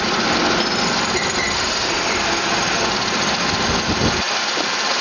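Metal lathe running, its chuck spinning a steel bolt blank: a steady, loud mechanical hiss with a thin high whine, its low rumble dropping away about four seconds in.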